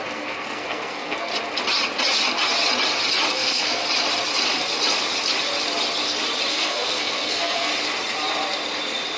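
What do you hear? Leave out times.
Metal lathe running with its cutting tool turning a large spinning metal disc.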